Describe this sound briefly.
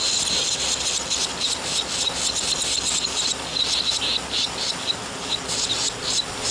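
Barn swallow nestlings begging as a parent arrives with food.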